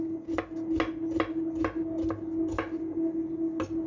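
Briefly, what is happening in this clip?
Chef's knife chopping peeled green plantain into cubes on a wooden cutting board, each cut ending in a knock of the blade on the board.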